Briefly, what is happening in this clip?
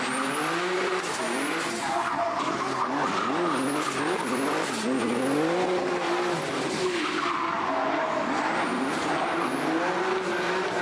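Drift car's engine revving hard, rising and falling again and again, as the car slides sideways on spinning rear tyres. Loud tyre squeal and scrubbing run under it throughout.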